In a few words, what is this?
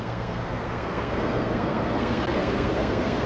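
ocean waves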